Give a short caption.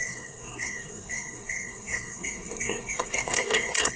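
Steady high insect buzz, with a cicada calling.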